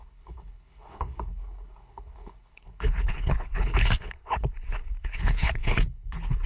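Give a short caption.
Handling noise right at a kayak-mounted action camera: bursts of knocks and scrapes as hands and a striped bass brush against the camera, over a steady low rumble.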